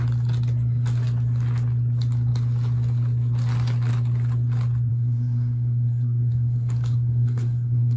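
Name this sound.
plastic bag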